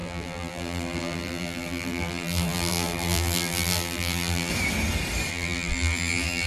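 Freight train of container wagons with curtain-sided swap bodies rolling past at close range: a steady rumble of wheels on rail, with a high wheel squeal that grows stronger in the second half.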